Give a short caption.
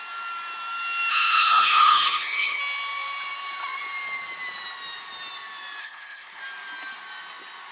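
A passing engine.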